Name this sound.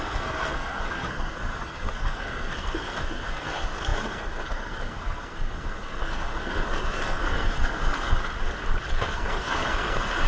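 waves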